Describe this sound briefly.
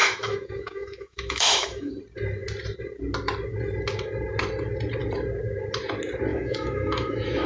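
Plastic snap-fit clips of a TV remote control's case cracking loose as the case is pried open with a small screwdriver.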